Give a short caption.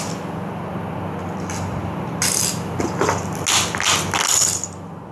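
Empty plastic water bottle crinkling and clicking in irregular bursts as a baby grabs and squeezes it, over a low steady hum.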